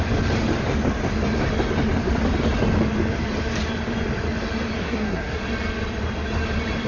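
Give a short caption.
Coal hopper cars of a freight train rolling past: a steady rumble with the clickety-clack of steel wheels on the rails.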